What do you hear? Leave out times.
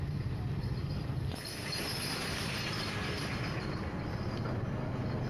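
Motorcycle engine running steadily at low speed.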